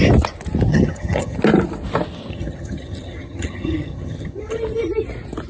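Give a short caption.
Knocks and rustling from a handheld phone being carried and jostled.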